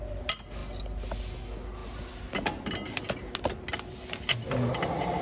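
Sharp metal clicks and taps as a steel rod knocks against parts inside a twin-screw extruder's gearbox. A steady machine hum starts near the end.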